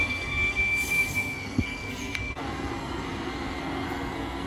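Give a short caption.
Queensland Rail SMU suburban electric train pulling into the platform and slowing to a stop.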